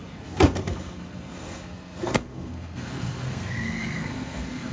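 Steady street-traffic rumble with two sharp knocks about two seconds apart, and a vehicle engine running more steadily from about three seconds in.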